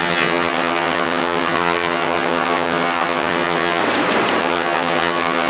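Steady rushing of a fast mountain creek, with a few small sharp clicks over it.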